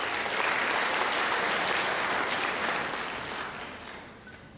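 Audience applauding in a hall, starting at once, holding steady for a few seconds and then dying away near the end.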